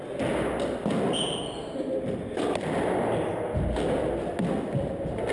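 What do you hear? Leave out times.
Squash rally.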